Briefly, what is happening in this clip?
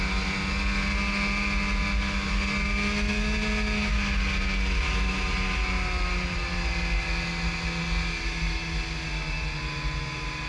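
Snowmobile engine running at cruising speed, heard from the rider's seat.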